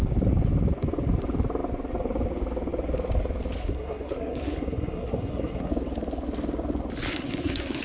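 Dry twigs scraping and crackling as a small campfire is handled and lit, over a low, uneven rumble of wind on the microphone. A short hissing rush comes near the end.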